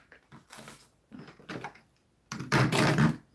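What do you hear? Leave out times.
Cardboard and paper packaging handled on a tabletop: rustling and crinkling in several bursts.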